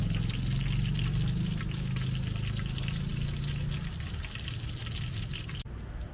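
Battered bananas deep-frying in a wok of hot oil: a steady sizzle full of fine crackles over a low rumble. The sizzle drops away suddenly near the end.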